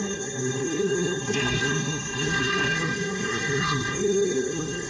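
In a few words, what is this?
CNC router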